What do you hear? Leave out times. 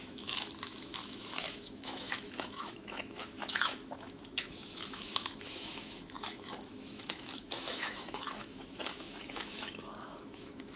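Close-up biting and chewing of a crispy Popeyes fried chicken leg, the breading crunching in many sharp, irregular crackles, over a faint steady hum.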